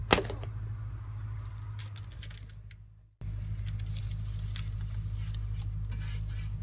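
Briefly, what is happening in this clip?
Newspaper rustling and scratchy paintbrush strokes on wood.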